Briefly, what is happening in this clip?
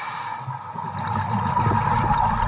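Underwater camera audio of scuba divers breathing from open-circuit regulators.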